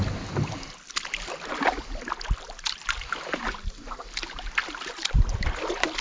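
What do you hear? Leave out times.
Canoe paddling on calm water: a wooden paddle stroking and dripping, with scattered light knocks.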